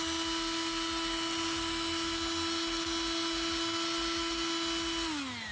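Black 120 W 12-volt handheld car vacuum running with a steady, high motor whine. About four and a half seconds in it is switched off and the whine falls in pitch as the motor winds down.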